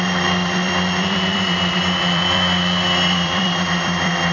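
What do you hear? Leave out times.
Electric motors and propellers of a Rotor Concept HPQ1 quadcopter, heard close up from its own onboard camera: a steady buzzing hum with a higher whine above it, wavering slightly with throttle.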